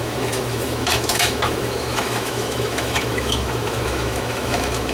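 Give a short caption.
Scattered clicks, knocks and rustles of a cassette deck's parts and wiring being handled and fitted into its metal chassis.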